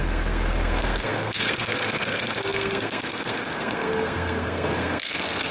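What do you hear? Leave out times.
Fishing reel being cranked.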